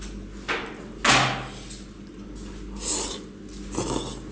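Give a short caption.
A man slurping hot knife-cut noodles from a bowl: about five short, noisy sucks.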